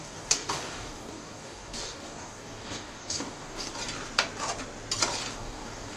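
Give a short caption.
A metal spoon stirring bottle gourd and dal in an aluminium pot, with scattered sharp clinks and scrapes of spoon on pot over a steady sizzle: the vegetables are cooking without any water added yet.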